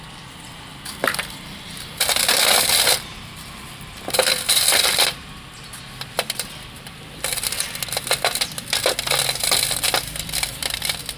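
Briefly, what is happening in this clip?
Dry molded sand-cement chunks crushed and crumbled in the hands, giving gritty crunches and crackles in irregular bursts with sharp little clicks.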